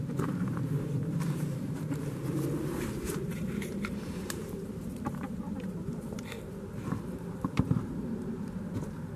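Footsteps on wood chips and dry leaves: soft, irregular crunching with scattered light clicks, and two sharper knocks close together near the end.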